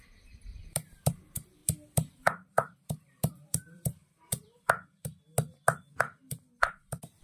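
Food being chopped with a knife: steady, sharp strokes at about three a second, starting a little over half a second in.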